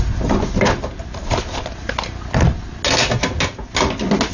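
Irregular clicks, taps and knocks of sealed card boxes and hard-sided box cases being handled and shifted on a tabletop, thickest about two and a half seconds in.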